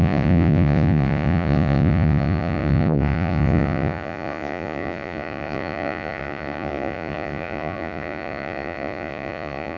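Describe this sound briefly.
Diesel locomotive hauling a short train of inspection cars, heard as a rumble and the click of wheels over rail joints.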